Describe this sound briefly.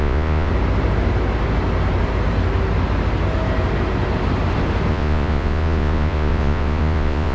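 Steady low hum and hiss of a JR Kyushu Sonic electric express train standing at a station platform with its onboard equipment running.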